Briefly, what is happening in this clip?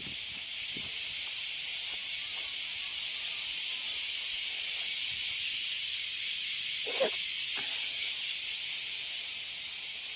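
A chorus of cicadas buzzing in a steady, high-pitched drone.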